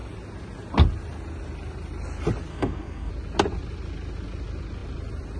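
A car's rear door, on a BMW F10 5 Series, is shut with one solid thump about half a second in, followed by three lighter clicks, over a steady low rumble.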